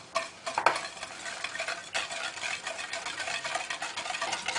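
Wire whisk beating a liquid mixture of egg, water, sugar and cornstarch in a stainless steel saucepan: rapid, continuous clicking and scraping of the wires against the metal pan. The whisking dissolves the sugar and cornstarch.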